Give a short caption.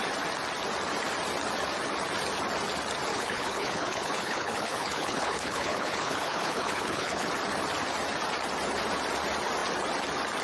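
Steady rain falling on a wet surface, a dense, even hiss of countless drops with no letup.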